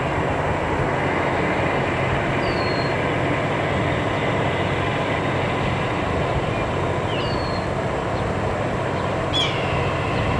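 Steady low engine rumble of the pile-driving barge's tow running upstream, with no hammer blows. A bird gives a short high falling chirp every few seconds, and a louder falling call about nine and a half seconds in.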